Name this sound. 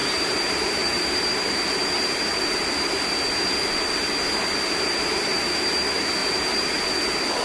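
ambience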